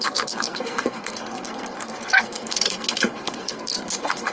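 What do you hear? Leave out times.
Close-up crunching and chewing of crispy pork chicharon (deep-fried pork rind), with many sharp crackles as the pieces are bitten and chewed.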